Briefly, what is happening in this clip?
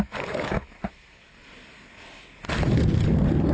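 Seawater splashing and surging where lava pours into the ocean, in irregular sudden splashes of uneven loudness over a steady wash of water.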